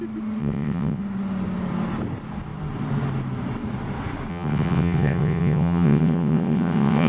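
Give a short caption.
Lamborghini sports car's engine running close alongside.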